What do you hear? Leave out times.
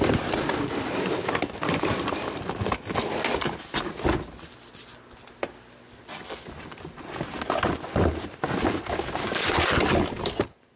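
Cardboard box being jumped on and crushed, heard from inside the box.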